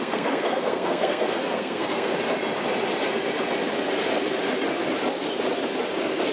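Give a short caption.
Freight cars of a long train rolling past at close range: a steady, unbroken noise of steel wheels running on the rails, with clickety-clack over the rail joints.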